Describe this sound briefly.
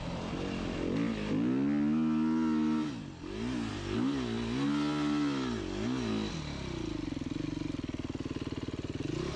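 Enduro dirt bike engine running under way, the throttle opening and closing in repeated rising and falling revs.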